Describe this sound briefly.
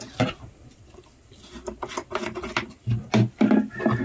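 Kitchen utensils and containers being handled.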